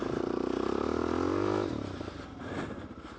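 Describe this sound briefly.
Suzuki DR-Z400S single-cylinder four-stroke engine revving up and down over and over while riding through loose sand. There are knocks and rattles from the bike over bumps.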